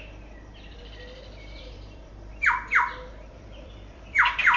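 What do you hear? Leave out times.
Morning chorus of several birds chirping and calling.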